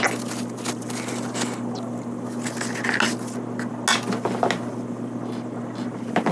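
Glass ink bottle and fountain pen being handled on a desk: a brief scuffle at the start, then a few sharp clicks and taps of glass and plastic, the loudest about three seconds in.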